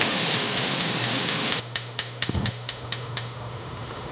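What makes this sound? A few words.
kettle pour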